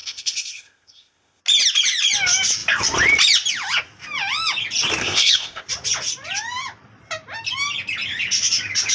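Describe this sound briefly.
White ringneck parrot calling in rapid bursts of shrill squawks and chirps, broken by short pauses.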